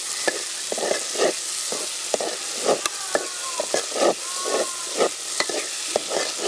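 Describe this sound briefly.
Spice paste sizzling as it fries in oil in an aluminium pot, with a metal spatula scraping and stirring it against the pot in quick repeated strokes.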